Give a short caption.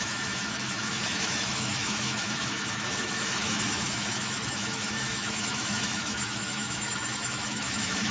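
Electric corn crusher running steadily under load while dried corn kernels are poured into its hopper and ground, giving a dense, even machine noise with a steady hum.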